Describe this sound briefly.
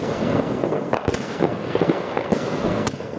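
Royal Fireworks 'Passion Flower' consumer fireworks cake firing: a continuous run of shots launching and bursting in the air, with frequent sharp cracks.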